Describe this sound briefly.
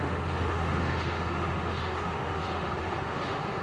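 Narrow-gauge train's diesel locomotive running with a steady low hum and general rumble.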